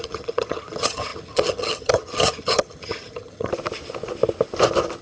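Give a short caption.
Footsteps crunching on an icy, snow-crusted gravel creek bank, close to the microphone.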